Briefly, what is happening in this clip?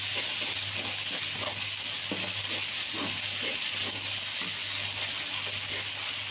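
Spice paste sizzling in hot oil in a nonstick wok, stirred and scraped with a spatula in short strokes, as the paste is fried until cooked.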